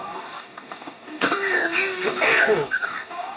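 A person coughs once, loudly, about two and a half seconds in, among several short, thin high squeals that slide up or down in pitch.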